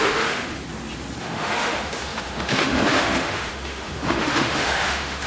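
Water-soaked cattle feed splashing and sloshing as a bucket is dipped into a cement tank of feed slurry and lifted out, in several separate splashing swells.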